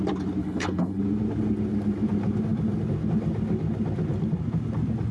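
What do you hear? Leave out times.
Jeep engine running at low speed, heard from inside the cabin, as the vehicle wades slowly through a deep muddy puddle with its muffler under water.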